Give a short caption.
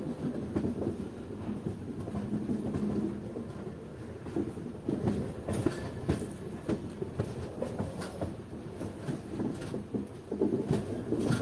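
Cholan Superfast Express passenger train running on the line: a steady rumble with the clickety-clack of wheels over rail joints.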